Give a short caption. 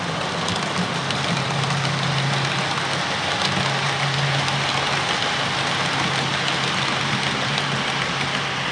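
OO-scale model trains running on the layout track.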